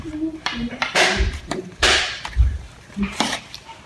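Toy packaging being opened by hand: cardboard and plastic wrapping rustling and tearing in several quick swishes, with a few sharp clicks from scissors and plastic parts.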